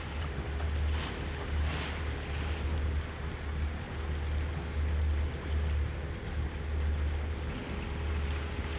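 Motor boat cruising under steady engine power, its engine a low, even drone beneath water noise. Wind buffets the microphone in irregular low gusts.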